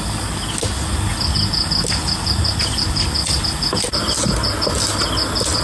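A knife chopping small green leaves on a chopping block, giving a few sharp, irregular taps, the loudest about half a second in. Crickets chirp steadily behind it.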